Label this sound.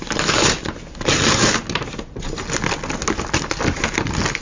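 paper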